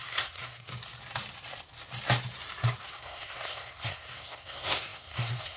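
Thin plastic packaging crinkling and rustling as hands crumple and open it, in irregular crackles with a few sharper crinkles along the way.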